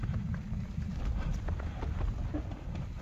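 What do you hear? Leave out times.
Mountain bike descending a dirt trail: wind buffeting the camera microphone in a steady low rumble, with tyres crunching over the dirt and the bike rattling and clicking over bumps.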